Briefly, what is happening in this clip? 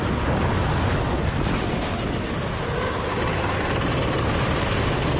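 Go-kart engine running at speed, heard from the driver's seat, its pitch rising and falling faintly through the corners, under a heavy rush of wind on the microphone.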